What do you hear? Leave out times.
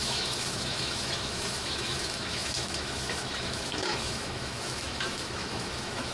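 Hot oil sizzling steadily as food deep-fries in woks over a roaring gas burner.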